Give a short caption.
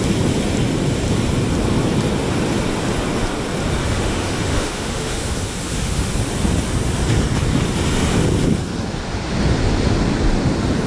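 Rough surf breaking and washing up the beach in a steady rush, mixed with strong wind buffeting the microphone.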